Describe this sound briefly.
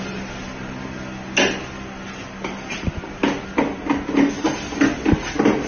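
Hand tools working on a Honda Activa 125 scooter's body.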